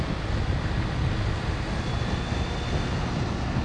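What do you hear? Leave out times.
A motor scooter's engine running under way with steady wind noise on the microphone.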